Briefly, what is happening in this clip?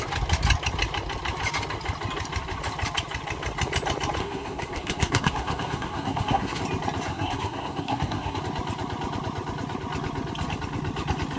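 Single-cylinder diesel engine of a two-wheel walking tractor chugging loudly at a steady pace while pulling a trailer.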